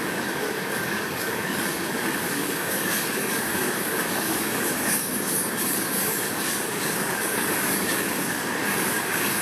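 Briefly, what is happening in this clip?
Freight diesel locomotives sounding their air horn for a grade crossing.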